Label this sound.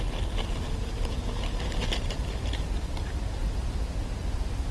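chip bag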